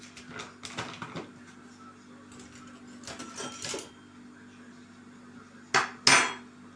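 A paper bag rustling and crinkling as its top is folded shut and it is stood on a table, then a metal spoon clacks down onto the tabletop twice about six seconds in.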